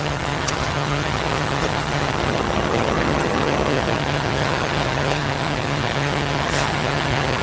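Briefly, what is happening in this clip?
A steady rushing noise with a low hum, the background of a working shop.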